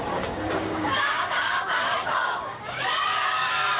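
Cheerleading squad of schoolgirls shouting a team cheer together from the huddle, in two long group shouts of many high voices.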